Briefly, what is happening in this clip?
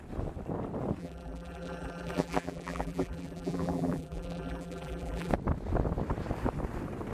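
Wind buffeting the microphone of a camera carried at speed down a ski slope, a loud, unbroken rushing. Under it the scrape of edges carving packed snow swells and fades with each turn.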